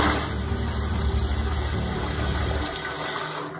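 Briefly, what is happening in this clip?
Pressure-assist toilet being flushed by its push-button.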